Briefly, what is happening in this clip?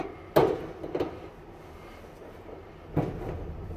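Sharp metal clicks and taps, about twenty spread irregularly, as a tri-ring retaining clip is worked onto a clothes dryer's drum roller shaft with fingers and a screwdriver.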